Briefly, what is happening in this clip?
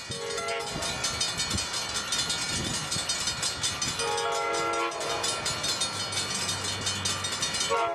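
Coaster commuter train sounding its multi-note horn for a grade crossing in long and short blasts: two long, one short.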